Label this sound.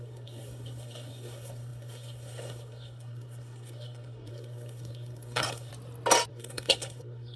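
metal dross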